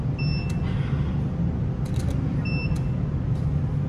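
A camera's short high beep, about half a second in and again about two and a half seconds in, and quick clusters of shutter clicks, just after the start and about two seconds in, over a steady low hum.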